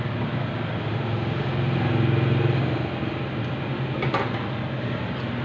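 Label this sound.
hand tools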